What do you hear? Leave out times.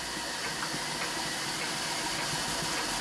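Scratch-built horizontal Hero engine (aeolipile) running under steam: a steady hiss that grows louder.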